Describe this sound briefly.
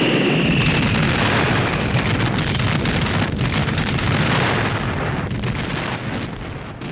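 Dense rumbling noise of a bombardment, explosions running into one another.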